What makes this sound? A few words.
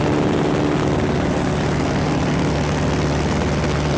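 airplane engine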